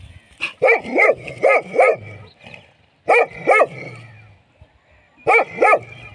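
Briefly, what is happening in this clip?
A dog barking in quick runs of two to five barks, with a short pause after each run, over and over.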